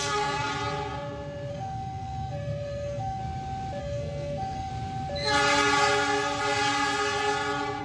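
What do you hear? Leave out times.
KAI CC 206 diesel locomotive horn sounding two long blasts.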